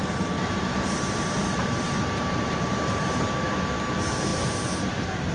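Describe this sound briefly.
South Shore Line Nippon Sharyo electric railcar standing at a platform, its onboard equipment running with a steady hum.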